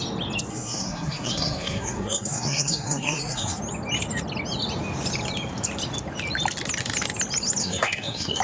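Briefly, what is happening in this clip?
A dense chorus of songbirds chirping and calling without pause, many short high chirps overlapping, over a steady low rush of background noise.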